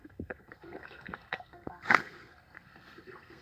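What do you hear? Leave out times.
Plastic jug scooping muddy water in a shallow flooded rice-field puddle.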